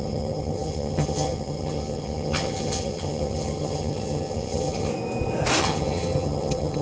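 Gas burner under a model steam engine's boiler, hissing steadily. A few sharp clicks stand out, the loudest about five and a half seconds in, followed by some low knocks.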